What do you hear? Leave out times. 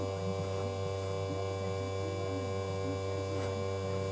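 Electric chain-sharpener grinder motor running steadily with a hum, the wheel spinning without grinding.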